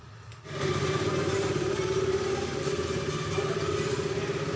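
Motorcycle engine running at idle, coming in suddenly and loud under a second in and holding steady.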